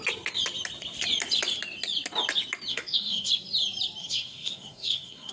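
Chickens and pigeons pecking at feed, a quick run of sharp taps through the first half, then chickens chirping and clucking in short high calls repeated rapidly.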